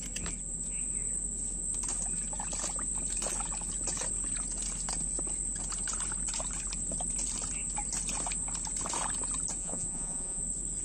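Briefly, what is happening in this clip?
Hands rinsing cut fish pieces in water in a metal bowl.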